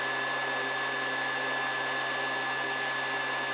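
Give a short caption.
Steady electrical whine from an RF-4C attitude director indicator running on test power, with a constant high tone over a hiss.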